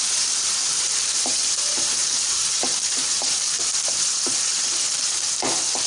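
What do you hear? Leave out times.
Tomato sauce cooking in a frying pan, stirred with a wooden spoon: scrapes and knocks of the spoon against the pan.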